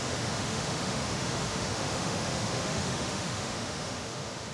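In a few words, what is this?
waterfall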